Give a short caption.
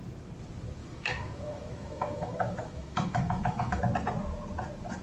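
Paintbrush strokes on a fabric tea towel.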